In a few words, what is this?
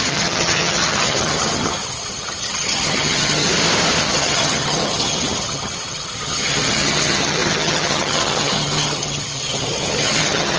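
waves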